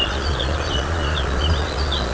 Weimar, Deutschland - westpunkt
SeaM (Studio fuer elektroakustische Musik) klangorte - WestPunkt
Germany, 23 April 2012